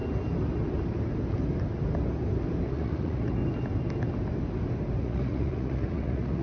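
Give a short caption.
Steady low rumble and hiss of the ambient drone in an empty underground metro station.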